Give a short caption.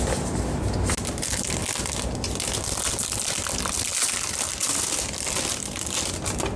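Hands unpacking a cardboard parcel: bubble wrap and plastic packaging crinkling and rustling, with irregular crackles as cardboard flaps and wrapping are handled.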